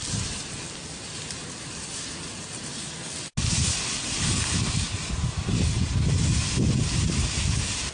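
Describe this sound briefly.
Cow lung sizzling on a hot griddle over a wood fire, a steady high hiss.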